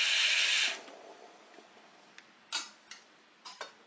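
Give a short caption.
SMEG EGF03 steam wand being purged.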